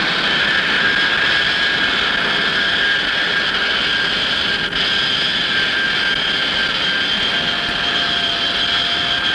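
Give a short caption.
Jet engines of the Boeing 367-80 'Dash 80' prototype, Pratt & Whitney JT3 turbojets, running steadily as the airplane moves along the ground: a constant high-pitched turbine whine over a steady rush of jet noise.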